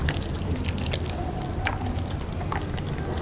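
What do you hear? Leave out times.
A Doberman chewing and biting a chunk of raw meat, with irregular clicks and smacks of its jaws and teeth.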